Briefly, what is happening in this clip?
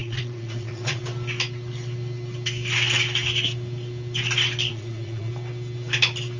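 A hand pressing and turning pork belly slices in a powdery coating on a plate, making irregular soft scraping and patting sounds with a few light clicks, over a steady low hum.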